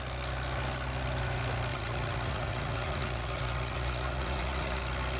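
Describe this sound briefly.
Antique farm tractor engine idling steadily, a low, even engine note with no revving.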